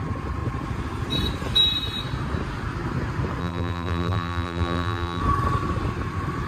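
Street traffic noise: a steady low rumble of vehicles, with a brief high-pitched sound about one and a half seconds in.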